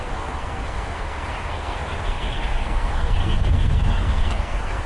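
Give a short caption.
Airbus A321 jet airliner on landing approach over the runway.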